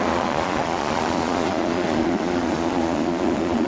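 Steady, loud noise of moving street vehicles: an even rumble with no breaks.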